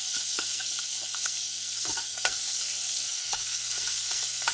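Curry leaves sizzling in hot oil with popped mustard seeds and browned urad dal in a metal kadai, a steady high hiss, while a metal spoon stirs and scrapes the pan with small clicks. Two sharper clicks stand out, about halfway and near the end.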